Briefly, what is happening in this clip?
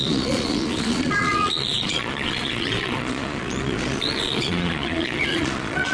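Small birds chirping: high calls that rise and fall, repeated several times, over low background noise.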